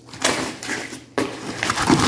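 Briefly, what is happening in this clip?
A taped cardboard parcel is opened by hand: packing tape is torn off, and the cardboard and packing material are crumpled and rustled. The sound comes in irregular bursts, with light knocks as the box and its contents are handled.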